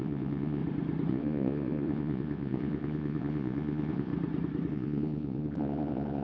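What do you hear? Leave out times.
Harley-Davidson Road King Special's V-twin idling at a stop.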